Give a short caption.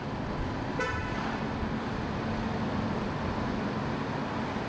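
Steady, dense mechanical din of a busy machine shop.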